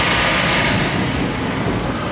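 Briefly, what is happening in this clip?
A motor vehicle's engine running close by.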